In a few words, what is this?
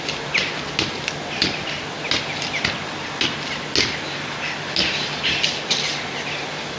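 football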